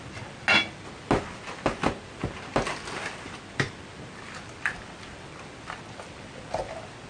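Kitchen handling noises as sauce-coated cabbage and carrots are worked by hand: about ten scattered soft knocks and wet clicks, the loudest about half a second in.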